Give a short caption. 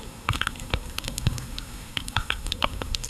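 Close-miked ASMR trigger sounds.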